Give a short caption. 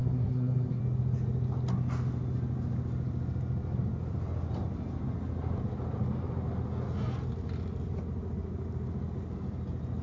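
Boat's diesel engine idling at its mooring.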